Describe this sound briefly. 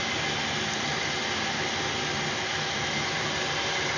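Steady mechanical hum and hiss, like a fan or motor running.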